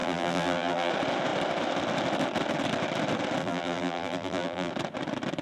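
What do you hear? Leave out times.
Pains professional display fireworks.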